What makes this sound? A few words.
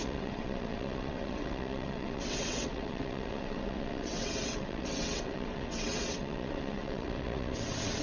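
airbrush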